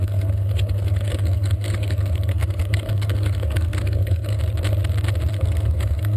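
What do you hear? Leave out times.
Steady low rumble of wind and road noise on a handlebar-mounted GoPro as the bicycle rides along a wet road at speed.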